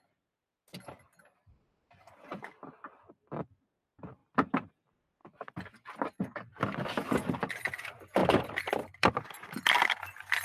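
Scattered plastic clicks and knocks starting about a second in, then a busier rattling clatter over the last few seconds, as the wiring connectors are unplugged from a removed car door panel.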